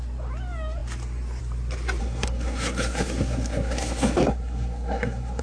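A domestic cat gives one short, wavering meow about half a second in. Then come scattered rustling and clicking sounds, with one loud knock near the end.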